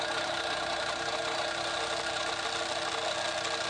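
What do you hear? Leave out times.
Autoguide Mini-Postmaster, a twin-shaft hydraulic vibrating post driver on a mini excavator, running steadily and loudly as it vibrates a steel solar-panel foundation post into the ground, over the excavator's engine working under hydraulic load.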